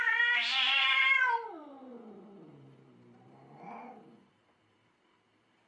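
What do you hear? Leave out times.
A white kitten meowing.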